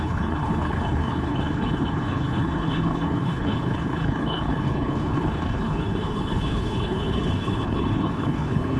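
Motorcycle engines of a big group riding slowly together, with the on-board Ducati sport bike's engine running steadily at low speed close by and other bikes' engines around it, a steady drone of several engine tones.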